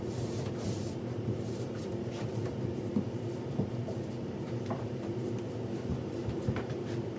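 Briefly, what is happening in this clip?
Occasional knocks and clatter as paint rollers are worked on wall paneling and loaded from a tray, over a steady low hum.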